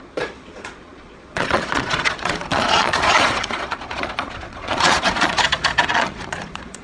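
Hard plastic clicking and rattling from a plastic action figure being handled, in two busy bursts, one about one and a half seconds in and another about four and a half seconds in.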